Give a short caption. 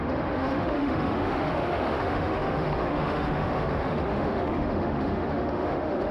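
Four F/A-18 Hornet fighter jets flying past in formation.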